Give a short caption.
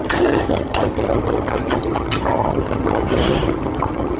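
Close-miked eating sounds: biting, chewing and wet mouth clicks.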